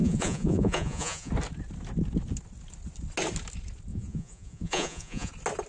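Sledgehammer striking a quarried stone block: five sharp blows at an uneven pace, the first two close together near the start.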